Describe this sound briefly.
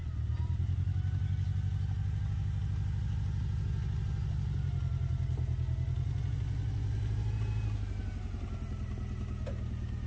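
Lifted Toyota pickup's engine running at low crawling speed under load, its pitch rising and falling with the throttle as it works over a rough dirt climb.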